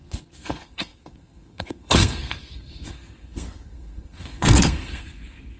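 Plastic clothes hangers clicking and knocking along a closet rod as shirts are pushed aside, with clothes rustling: a few light clicks, then two louder knocks about two and a half seconds apart.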